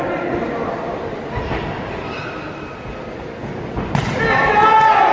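Shouting voices from around a kickboxing ring, with one sharp thud in the ring about three-quarters of the way through, followed at once by louder, sustained yelling.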